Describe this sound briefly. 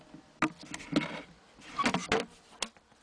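Irregular clicks, knocks and rattles from handling a sewing machine's carrying case and the machine itself.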